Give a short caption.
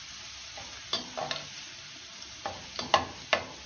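Grated garlic sizzling in hot oil in a wok, fried lightly rather than browned, with a steady hiss. A metal spatula stirs it, scraping and clicking against the pan several times.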